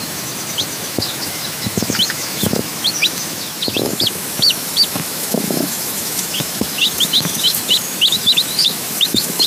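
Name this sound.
chicken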